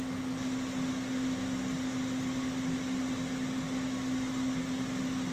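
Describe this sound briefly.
Steady electric hum with an even fan hiss: a space heater running.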